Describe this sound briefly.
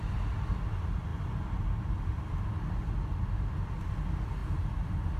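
Steady low rumble of a car's tyres and engine while driving at road speed, heard from inside the cabin.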